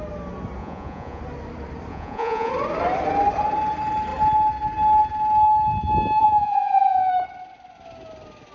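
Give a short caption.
Emergency vehicle siren wailing.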